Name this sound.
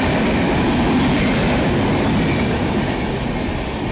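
passing train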